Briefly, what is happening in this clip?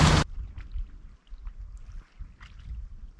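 Motorboat under way.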